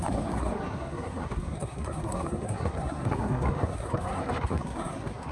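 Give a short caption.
Wind buffeting the microphone over small lagoon waves washing onto shoreline rocks.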